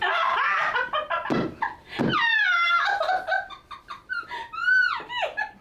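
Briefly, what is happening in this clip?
A woman laughing and letting out high squeals and groans in short bursts, with a few short sharp pops among them: joints cracking under chiropractic adjustments.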